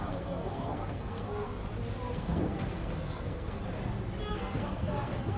Via Cardinale Dusmet, Catania CT, Italy - Fish Market
Fish Market under the railway, cleaning of the place.